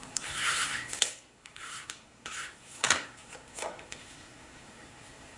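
Tape runner being drawn across cardstock in a few short strokes to lay down adhesive, with paper being handled and two sharp clicks a little past the middle.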